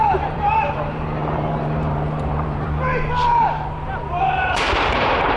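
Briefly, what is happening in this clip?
A single blank round fired from a 105 mm L118 light gun as one shot of a 21-gun salute.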